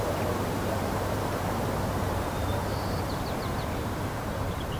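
Steady outdoor ambience with a low hum and rumble, and a few faint, quick, high bird chirps about three seconds in.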